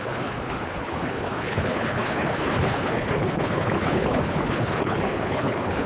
Rotsidans naturreservat, by the seaside
In the very last of august a sonic picture of this stony beach in the nature reserve of Rotsidan is taken. One of this summers last (?) bumblebees is flying by as the rain is starting to drop on the zoom recorder. Some talks by two students under an umbrella is to be heard around 10 meters away with the seawaves surrounding another 30 meters away. Mobile-camera photoclicks and annoying mobile radiowaves interference in the ending.
Sweden